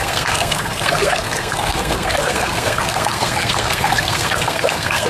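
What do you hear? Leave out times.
A steady stream of running water splashing over a plastic toy truck as it is rinsed and rubbed by hand, and spattering into a shallow basin of water below.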